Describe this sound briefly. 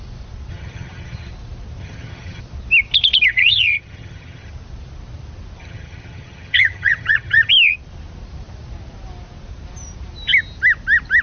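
Tropical mockingbird singing.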